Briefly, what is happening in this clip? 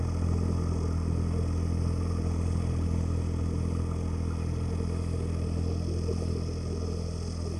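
Boat's engine droning steadily, heard underwater, a deep even hum with water rushing past the microphone.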